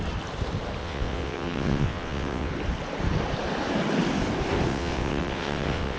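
Waves washing and breaking over the rocks of a stone jetty, mixed with wind buffeting the microphone in a gusting low rumble.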